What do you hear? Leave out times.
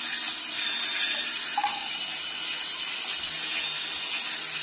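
Vertical slow juicer.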